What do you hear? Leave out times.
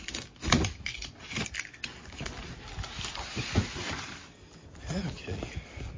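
Cardboard boxes scraping and knocking against each other, with packing paper crinkling, as a guitar's carton is worked out of its shipping box.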